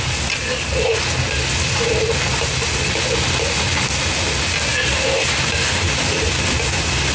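Metal spatula stir-frying minced pork and chili sauce in a hot wok: a steady sizzle of oil under repeated scrapes of the spatula across the pan, about one a second.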